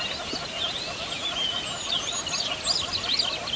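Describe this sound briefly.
A dense chorus of many birds chirping, with quick, overlapping rising and falling high notes over a busy patter of lower, shorter calls.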